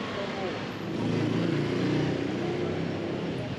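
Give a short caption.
City street traffic.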